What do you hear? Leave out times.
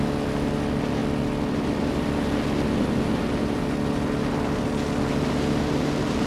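Powered paraglider's engine and propeller running steadily in cruising flight, one unchanging engine note.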